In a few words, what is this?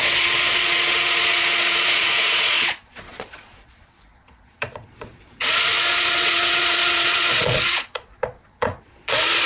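drill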